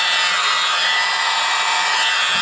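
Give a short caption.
Small handheld electric mini blower running steadily, a continuous whir with a high whine, blowing air across wet acrylic pour paint to spread it outward.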